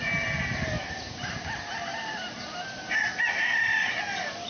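Rooster crowing: one crow fading out in the first second, and a second, louder crow from about three seconds in.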